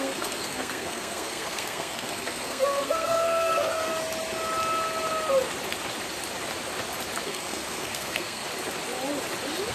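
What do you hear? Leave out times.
Steady outdoor hiss like running water or light rain.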